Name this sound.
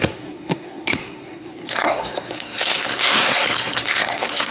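foil wrapper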